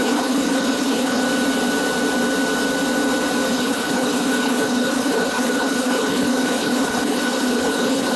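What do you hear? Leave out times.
Canister vacuum cleaner running steadily with a constant whine, drawing through a long hose as the ceiling is vacuumed.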